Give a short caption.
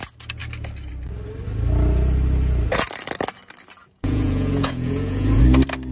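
A car's engine running low as its tyre rolls slowly onto plastic toys on asphalt, with sharp cracks and crunches of the plastic breaking under the wheel in three separate bursts.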